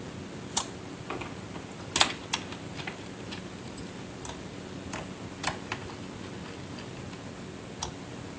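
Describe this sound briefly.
Sparse, irregular small clicks and taps of screws and fingers working on a laptop's plastic underside.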